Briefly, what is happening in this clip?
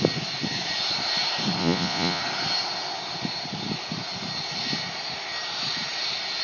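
Distant jet airliner engines running on the airfield: a steady noise with a high, even whine, broken by irregular low rumbling bumps.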